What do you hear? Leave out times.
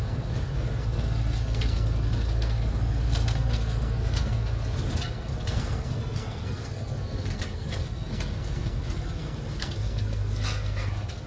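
MAZ-203 city bus on the move, heard from on board: a low engine rumble that swells and eases several times, with frequent rattles and clicks.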